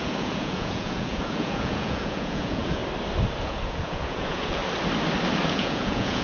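Sea waves surging and washing around the pier pilings below, a steady rush of surf, with wind buffeting the microphone. One brief bump a little under three and a half seconds in.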